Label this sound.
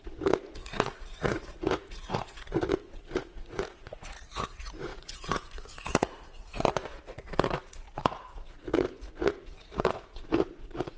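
chewing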